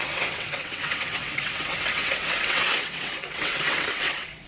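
Packaging crinkling and rustling as hands dig through a parcel of cosmetics; it dies away shortly before the end.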